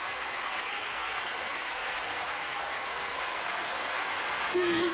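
Arena crowd applauding steadily for a figure skater taking her bow, with a short shout from the crowd near the end.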